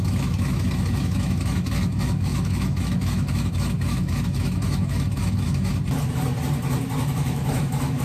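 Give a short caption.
LS3 V8 in an LS-swapped Chevrolet Camaro IROC-Z firing up and idling through its exhaust.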